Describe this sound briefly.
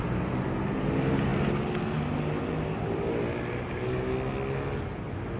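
Road traffic moving off over a railway level crossing.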